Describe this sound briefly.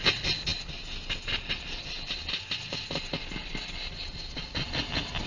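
Experimental noise track.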